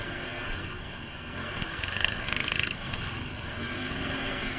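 Off-road quad engine running, its pitch rising and falling as it revs, with a short burst of noise about halfway through.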